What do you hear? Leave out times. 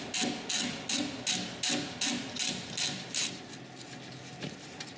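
Ratchet wrench with a half-inch socket undoing a rear brake caliper bolt.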